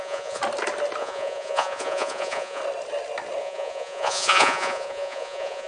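Glass marbles clattering and clicking against each other and the tray as a hand rakes through a pile of them, in repeated bursts with the loudest about four seconds in.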